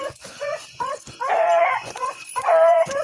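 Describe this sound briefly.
A pack of rabbit hounds baying together on a rabbit's trail, several dogs' long held bawls overlapping with shorter yips and barks. The steady chorus is the sign that the pack is on the scent and running the track.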